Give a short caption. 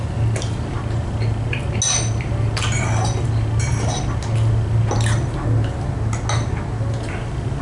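Cutlery clinking and scraping on a ceramic dinner plate: a handful of scattered clinks.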